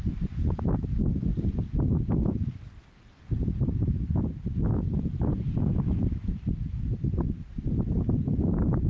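Strong wind buffeting the microphone in gusts, a low rumble that drops away briefly about three seconds in.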